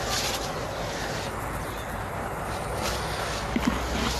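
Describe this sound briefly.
Footsteps and leaf rustling as someone walks through rows of sweet potato vines, at a steady walking pace.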